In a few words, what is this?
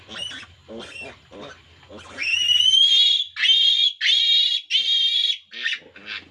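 pig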